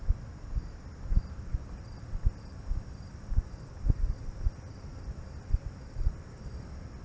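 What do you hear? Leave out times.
Irregular low thumps and rumbles on the microphone of a camera carried along a path, over a faint, steady high trill of crickets.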